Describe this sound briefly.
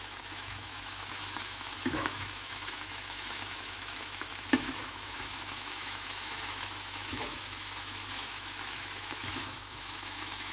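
Spring-roll filling of shredded cabbage, carrot and glass noodles sizzling as it is stir-fried in butter in a nonstick pan, a steady hiss. Now and then a utensil knocks or scrapes against the pan.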